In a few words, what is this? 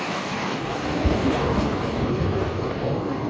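jet aircraft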